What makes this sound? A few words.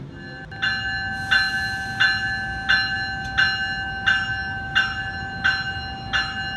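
train horn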